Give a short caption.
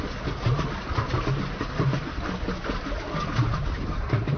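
Water splashing and lapping against the hull of a moving pedal boat close to the microphone, in short irregular slaps and low thuds.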